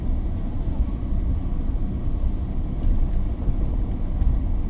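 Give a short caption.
A vehicle driving slowly on an unpaved dirt road, heard from on board: a steady low rumble of engine and tyres.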